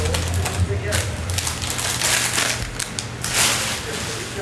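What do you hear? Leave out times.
Foil wrapper of a trading-card tri-pack crinkling and tearing as it is opened and handled, in several short bursts, with occasional clicks of cards and packs being handled. A steady low hum runs underneath.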